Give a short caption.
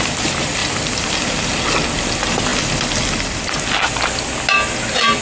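Chopped vegetables sizzling in a frying pan over a small wood-fired folding firebox stove. Sharp metal clinks and scrapes scattered throughout.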